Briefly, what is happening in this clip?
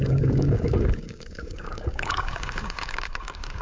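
Water sloshing and gurgling, heard muffled through an underwater camera housing as irregular low surges.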